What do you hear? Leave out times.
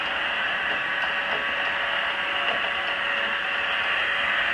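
Robot vacuum cleaner running: a steady hiss from its suction fan and brushes with a faint hum, and a few faint knocks.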